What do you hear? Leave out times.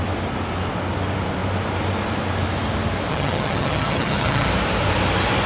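Road traffic noise.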